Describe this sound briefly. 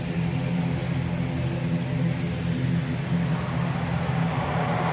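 FA-50 jet's single turbofan engine at takeoff power on its takeoff roll.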